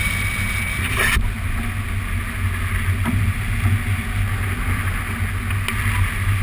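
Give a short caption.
Wind rushing over the microphone of a camera on a hang glider in flight: a steady low rumble.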